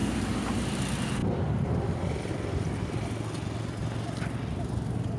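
Kick scooter's small wheels rolling on an asphalt path, a steady rumble. Its hiss drops away about a second in and a quieter rumble goes on.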